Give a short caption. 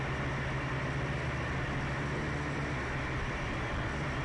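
Syma X1 toy quadcopter's small electric motors and propellers whirring loud and steady, heard up close through its onboard camera's microphone, with wind rushing over the microphone.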